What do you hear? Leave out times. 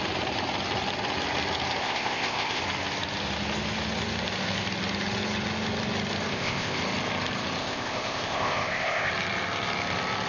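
A 1955 Ford Thunderbird V8 and a 2020 Honda Accord 2.0T turbo four-cylinder running flat out side by side in a drag race, their engine notes climbing in pitch as they pull away down the strip.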